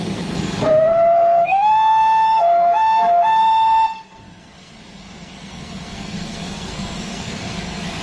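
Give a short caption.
Steam locomotive whistle, heard from the footplate of a GWR Grange-class engine.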